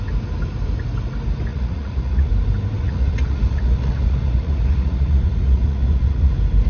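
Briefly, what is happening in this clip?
Low, steady rumble of road and engine noise inside a moving car.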